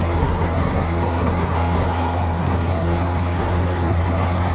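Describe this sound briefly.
Bus engine running at speed, with a steady low drone and road noise heard inside the passenger cabin.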